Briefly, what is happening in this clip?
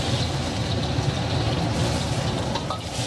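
Stir-frying in a wok over a high gas flame: sizzling and a steady flame rumble, with a metal ladle clanking and scraping against the wok many times.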